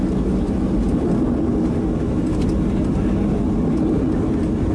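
Cabin sound of a Boeing 737-700 rolling on the ground with its CFM56 engines running: a steady rumble with a low engine hum, even in level, with faint scattered ticks.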